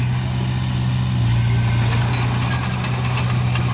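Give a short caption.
Small crawler bulldozer's diesel engine running steadily under load as it pushes and levels loose dirt, with scattered clanks from its steel tracks.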